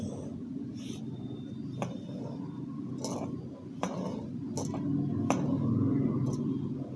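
Marker pen drawing lines on paper, with several sharp ticks as the tip taps down and a short scratch of a stroke at the start, over a steady low background noise.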